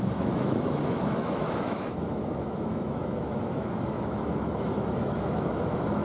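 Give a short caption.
Large coach buses driving on a road, a steady engine and tyre rumble with traffic around.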